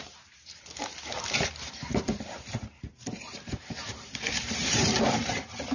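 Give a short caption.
Plastic packaging bags crinkling and rustling as they are handled, mixed with the scrape and knock of cardboard box inserts, in irregular bursts.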